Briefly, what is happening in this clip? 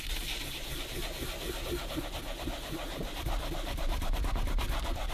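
Scrubbing grime out of the creases of a radio case's grained leather-look covering with sugar soap.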